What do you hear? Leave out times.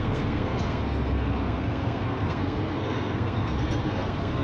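Interior noise of a Solaris Urbino 18 IV hybrid articulated bus under way: a steady low rumble from the drivetrain and road.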